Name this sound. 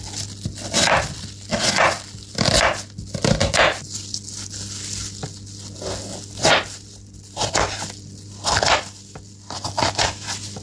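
knife chopping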